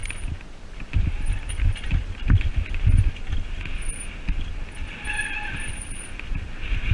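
Mountain bike rattling and knocking over a rocky forest trail at speed, its tyres crunching over stones, with one hard knock about two and a half seconds in. A short squeal sounds briefly about five and a half seconds in.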